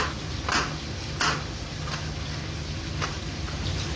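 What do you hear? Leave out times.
Kitchen knife slicing green chillies on a plastic tray.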